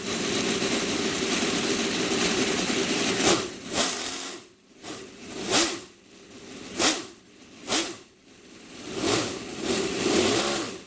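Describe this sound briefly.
Scale model V8 engine in an RC drag car running at idle.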